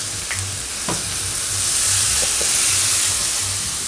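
Sliced mushrooms sizzling as they fry in a pan and are stirred with a spatula; the sizzle gets a little louder around the middle.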